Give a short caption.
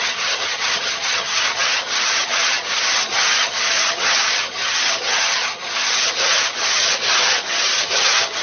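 Hand sanding block scrubbed back and forth on a surfboard's foam bottom as channels are shaped.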